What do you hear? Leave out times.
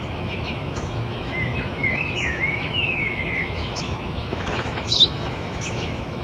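Sparrow chirping.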